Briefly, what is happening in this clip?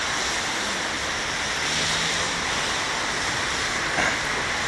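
City street traffic on wet roads: a steady hiss of tyres on wet pavement from passing cars and buses.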